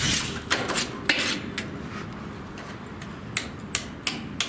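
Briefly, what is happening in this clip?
Irregular sharp clinks and knocks, coming in clusters, as bricks and tools are handled and fitted into the gap between a brick wall and a corrugated metal canopy.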